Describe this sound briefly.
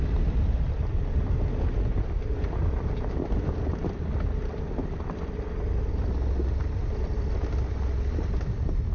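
Adventure motorcycle engines running as the bikes ride, under a heavy low wind rumble on the camera microphone.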